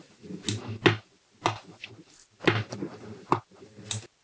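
About eight faint computer mouse clicks at irregular intervals against near silence.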